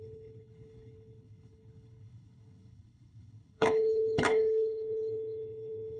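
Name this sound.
tuning fork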